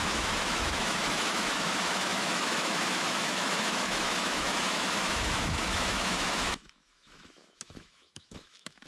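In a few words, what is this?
waterfall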